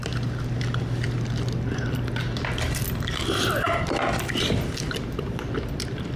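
A person biting and chewing a sheet of edible candy paper: a sharp bite at the start, then a scatter of small clicks. A brief voice sound comes about three and a half seconds in.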